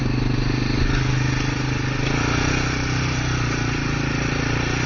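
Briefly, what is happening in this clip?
Honda Recon 250 ATV's single-cylinder four-stroke engine running at low, steady revs while crawling along a rough trail.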